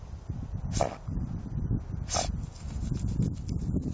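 Schnauzer digging after a mouse with its nose in the hole: steady low scuffling and scraping of paws and dirt, broken by two short, sharp hissy bursts about a second and a half apart.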